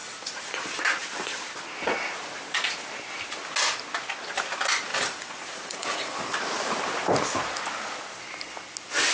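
A few light knocks and clicks of cups and small objects being handled, the sharpest about three and a half seconds in.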